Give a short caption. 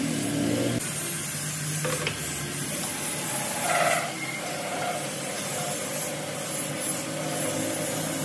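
Metal clinks and knocks as a brake drum and the lathe's centering cones and spacers are handled and fitted onto a brake lathe arbor, over a steady workshop hum.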